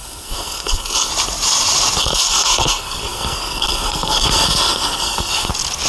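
Snowboard scraping and sliding over packed snow as the rider sets off downhill, with a few sharp knocks on the camera along the way.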